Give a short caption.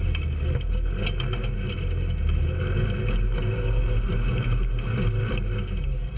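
Trailmaster 150 go-kart's 150cc single-cylinder four-stroke engine running under throttle, heard from on board as the kart drives over rough dirt. The engine note swells and dips, with scattered knocks and rattles as the kart goes over bumps.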